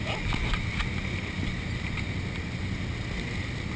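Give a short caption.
Steady low rumble of wind on the microphone.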